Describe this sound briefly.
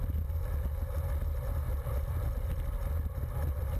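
Wind buffeting the microphone of a handlebar-mounted camera on a road bike riding at speed, a steady heavy rumble, with tyre and road vibration from rough asphalt underneath.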